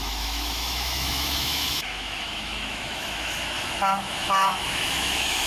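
Two short toots of a lorry's horn about half a second apart, a few seconds in, over the steady engine and tyre noise of articulated lorries driving past.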